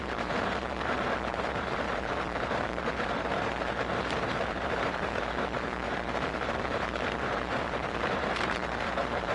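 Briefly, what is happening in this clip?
Steady rushing wind and road noise of an e-bike ride, with a low steady hum underneath.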